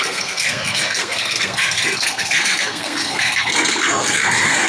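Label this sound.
hail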